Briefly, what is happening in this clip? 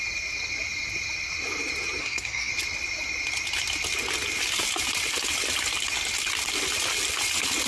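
Night insects trilling steadily on a high pitch.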